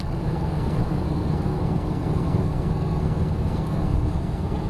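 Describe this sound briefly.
Inside a moving double-decker bus: its diesel engine droning low and steady along with road and cabin noise, the engine note shifting now and then as it changes speed.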